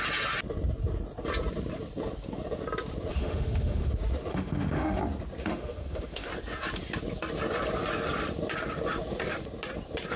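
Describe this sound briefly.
Chopped garlic sizzling in hot oil in a steel wok, with wooden chopsticks tapping and scraping against the metal as it is stirred.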